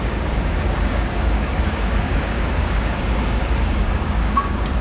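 Car engine idling, heard from inside the cabin as a steady low rumble with a faint hiss of outside noise.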